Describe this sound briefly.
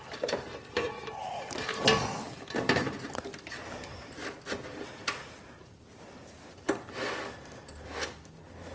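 Cables being handled and a plasma cutter power supply being set onto a thin 20-gauge sheet-steel shelf: scattered knocks and clicks with cable rubbing between them.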